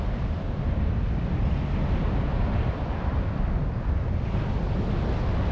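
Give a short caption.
Ocean waves breaking and washing up the sand at the shoreline.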